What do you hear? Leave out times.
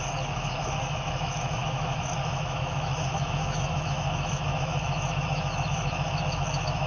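YDM4 metre-gauge ALCO diesel locomotive's engine working under load as it pulls away with its passenger train, heard from a distance as a low, rapid throb that grows slowly louder.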